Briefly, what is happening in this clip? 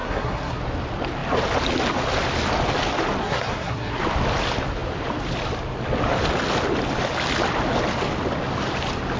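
Shallow seawater splashing and sloshing as someone wades through it, with wind buffeting the microphone in uneven gusts.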